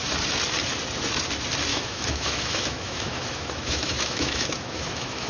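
Dry floral moss and twig wreath rustling and crackling faintly under the fingers as loose moss is pushed into gaps in the twigs, in a scatter of small crackles.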